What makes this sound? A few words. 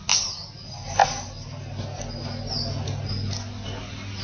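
baby monkey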